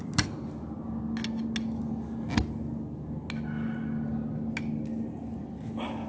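Screwdriver driving a small screw into the metal button-clamp (catcher) assembly of a Juki button-sewing machine: scattered sharp metallic clicks and ticks, two of them louder, over a steady low hum.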